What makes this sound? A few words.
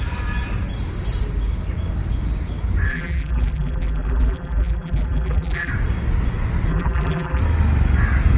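crow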